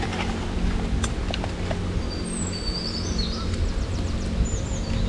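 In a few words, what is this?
bird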